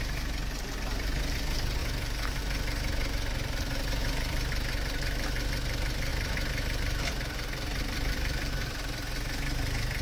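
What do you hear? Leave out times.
Kubota tractor diesel engines running steadily with a fast diesel clatter.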